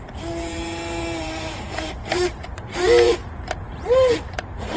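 RC speedboat's brushless outrunner motor whining: a steady whine for about a second and a half, then several short whines that rise and fall in pitch.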